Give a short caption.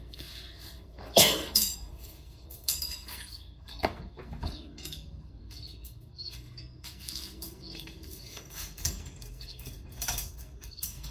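Metal clinks and knocks of tools and bolts as an engine is fitted to an engine stand.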